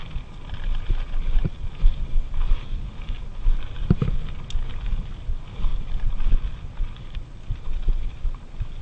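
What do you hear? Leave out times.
Mountain bike riding fast over dirt singletrack: steady rumble and rattle from the tyres and bike over the rough trail, with a few sharper knocks, mixed with wind on the camera microphone.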